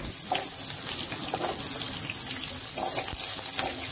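Chopped onion, scallion and green pepper frying in a little oil in a frying pan: a soft, steady sizzle with a few faint pops.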